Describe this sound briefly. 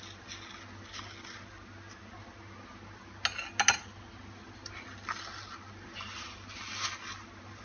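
A metal spoon scraping vanilla ice cream out of a tub and knocking it into a glass tumbler.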